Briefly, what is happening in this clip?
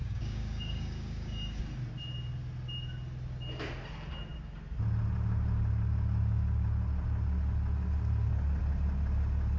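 A string of short clips: the low, steady rumble of a truck towing a loaded gooseneck flatbed trailer, broken by a stretch of scattered clicks and knocks and by a run of about six short, evenly spaced high beeps. The towing rumble returns and holds through the last part.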